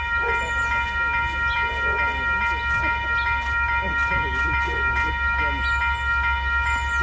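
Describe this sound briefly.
Steam locomotive pulling away slowly with its train, its exhaust beating low and regular. A steady high tone with overtones holds throughout, and crowd voices are heard.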